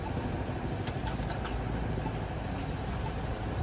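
Steady low rumble of city street and vehicle noise, swelling briefly near the end.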